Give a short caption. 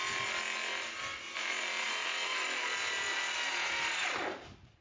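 Makita cordless circular saw cutting through a cardboard concrete form tube, its motor whining steadily under load.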